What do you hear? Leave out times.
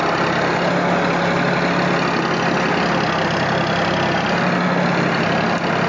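Ödbjörn forestry forwarder's diesel engine running steadily as the machine drives loaded with logs.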